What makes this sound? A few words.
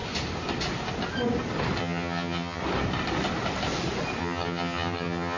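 train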